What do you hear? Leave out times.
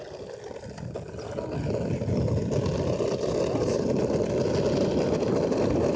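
Skateboard wheels rolling over coarse asphalt, heard close up.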